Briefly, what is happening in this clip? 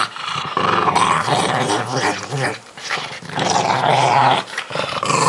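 Pug growling over a piece of squash while a hand pets his head.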